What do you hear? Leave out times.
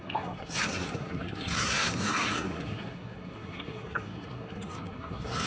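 Small waves lapping and trickling among the rocks at the water's edge.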